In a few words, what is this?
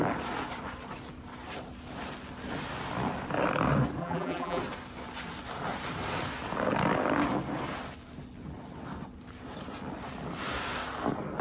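sponge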